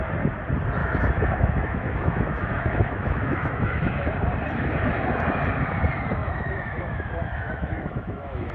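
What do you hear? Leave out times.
Bombardier CRJ700's rear-mounted turbofan engines during the landing rollout.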